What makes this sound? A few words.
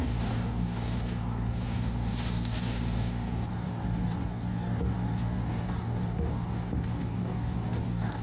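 plastic wrap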